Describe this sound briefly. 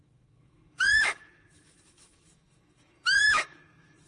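Female red muntjac (barking deer) barking.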